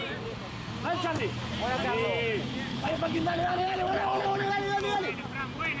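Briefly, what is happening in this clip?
Players' voices shouting and calling out across the pitch during football play.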